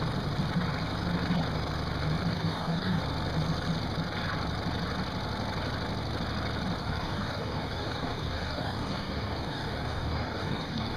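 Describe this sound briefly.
Boat engine running steadily at trolling speed, a low continuous hum that wavers slightly.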